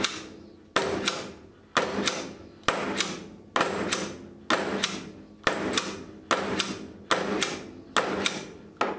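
A pistol carrying a Cyelee CAT micro red dot sight is slammed hard against a desk edge about once a second, around eleven times in a row. Each strike is a loud knock with a quick second knock and a short ring dying away. This is an impact abuse test of the sight.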